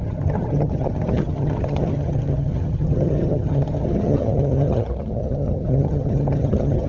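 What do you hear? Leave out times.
Super 73 electric bike being ridden.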